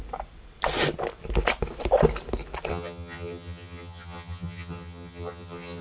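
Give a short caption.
Close-miked chewing and biting of raw salmon sashimi, a run of small mouth clicks with a few louder bites.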